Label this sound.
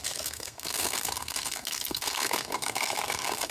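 plastic wrap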